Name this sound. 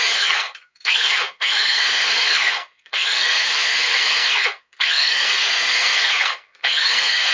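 mini chopper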